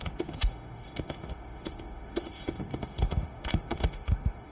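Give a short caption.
Typing on a computer keyboard: irregular key clicks.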